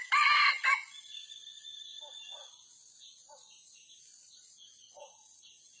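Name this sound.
rooster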